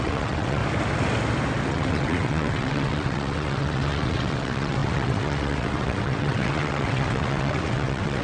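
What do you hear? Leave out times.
Small fishing boat's engine running steadily with a low hum, with water splashing and rushing along the hull.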